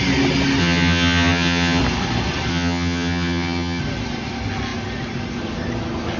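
Sydney Tangara double-deck electric train passing close by with a steady low rumble. The rumble drops to a quieter, even running sound after about three and a half seconds.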